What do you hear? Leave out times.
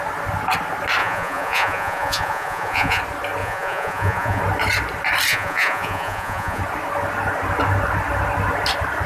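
Metal spoon clinking and scraping on a ceramic plate while eating.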